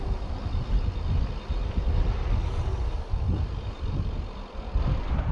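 Wind buffeting the microphone: a low, uneven rumble with a hiss above it.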